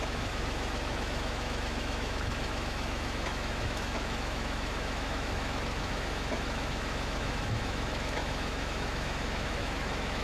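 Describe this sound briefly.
Daihatsu Hijet Cargo kei van's engine idling steadily while stopped: a constant low hum under an even hiss.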